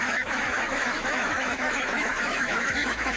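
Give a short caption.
A large laying flock of domestic ducks quacking all at once, a dense, steady din of overlapping calls with no letup.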